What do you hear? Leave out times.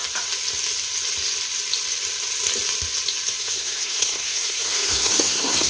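Sliced onions sizzling steadily in hot ghee in a stainless-steel pot.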